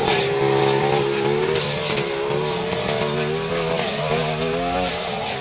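Backpack brush cutter's small petrol engine running hard while slashing weeds, its pitch wavering up and down as the throttle and the load on the cutting head change. It grows slowly fainter as the machine moves away.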